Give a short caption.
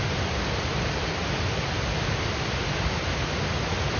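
Cheonjiyeon Waterfall pouring into its plunge pool: a steady, unbroken rush of falling water that does not change.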